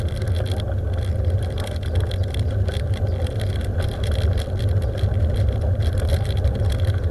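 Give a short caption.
Steady low rumble of a vehicle moving along a paved road, unchanging throughout with no clear engine revs.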